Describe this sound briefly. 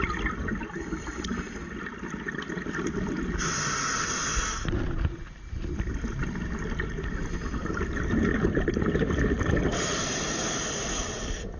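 Scuba diver breathing through a regulator underwater.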